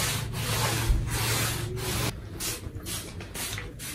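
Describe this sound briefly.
Fabric rubbing as a fitted sheet is smoothed and tucked over a mattress.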